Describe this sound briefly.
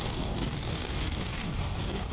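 Wind buffeting a helmet or handlebar action-camera microphone at cycling speed, a steady deep rumble, over the hiss and crunch of bicycle tyres rolling on a sandy dirt track.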